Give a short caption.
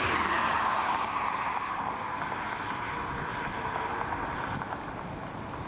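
A vehicle passing on the road.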